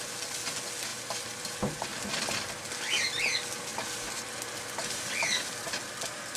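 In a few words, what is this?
bird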